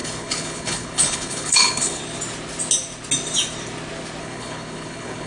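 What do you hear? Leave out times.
Metal fork and spoon clinking and scraping against bowls as two people eat noodles: scattered sharp clicks, a few louder ones, over a steady low hum.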